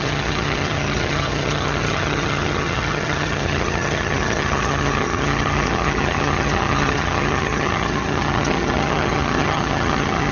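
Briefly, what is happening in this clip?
Small engine of an engine-drive welder-generator running steadily under welding load, with the crackling hiss of a stick-welding arc over it and a few sharper pops.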